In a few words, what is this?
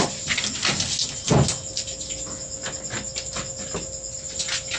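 paper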